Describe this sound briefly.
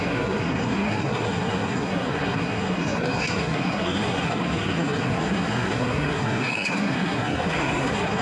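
Freight train of covered hoppers and boxcars rolling past: steady rumble and clatter of steel wheels on the rails.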